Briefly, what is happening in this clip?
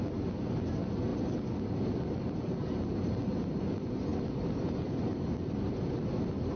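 Steady cabin noise inside an Airbus A320neo on approach: a deep, even rush of air over the fuselage mixed with the hum of the engines, with a faint thin whine above it.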